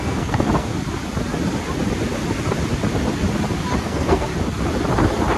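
Rough cyclone-driven surf breaking and washing up the beach in a steady roar, its hiss swelling near the end as a wave rushes in. Strong wind buffets the microphone throughout.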